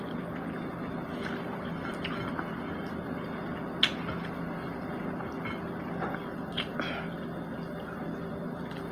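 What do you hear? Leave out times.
Close-miked chewing and biting of fried chicken, wet mouth sounds with a few sharp clicks, over a steady faint hum.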